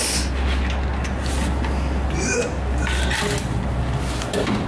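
A few sharp metallic clinks of hand tools and hardware, about four in all, some with a faint ring, over a low steady hum that stops about three seconds in.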